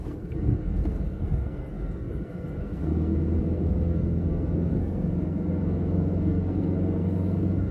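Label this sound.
vehicle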